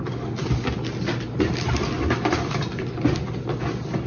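Gift parcels and their packaging being handled: scattered soft taps and knocks with faint rustling, the sharpest knock near the end, over a low steady room hum.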